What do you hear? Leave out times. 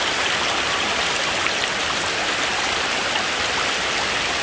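Waterfall cascade: water pouring over stepped rock terraces into a pool, a steady rushing hiss without breaks.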